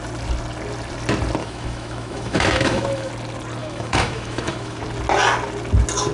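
A metal fork clinking and scraping against a metal cooking pot as it stirs through thick curry chicken. There are about five sharp clinks, a few with a short ring, over a low steady hum.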